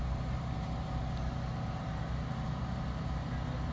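Portable generator running steadily, a constant low engine hum.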